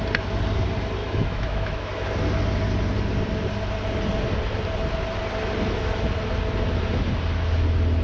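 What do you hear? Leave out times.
A Bobcat mini excavator's diesel engine runs steadily as the machine tracks up a tilted truck deck.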